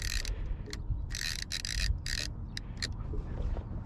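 Fishing reel's clicker ratcheting as a sturgeon pulls line off on a bite: a steady run of clicking that breaks off about half a second in, then short, irregular spurts.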